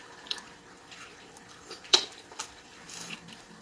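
Close-up eating sounds from a person eating oxtail by hand: soft mouth smacks and sucking on fingers, with a few short clicks, the sharpest about two seconds in.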